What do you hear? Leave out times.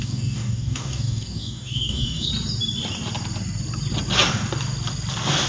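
Steady high buzz of insects in a palm plantation.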